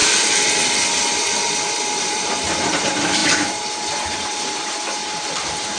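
Water poured into a pressure cooker of browned beef and spices on a gas flame: a loud hiss as it hits the hot pan, slowly dying down to a steady hiss, with a second short burst a little before three and a half seconds in.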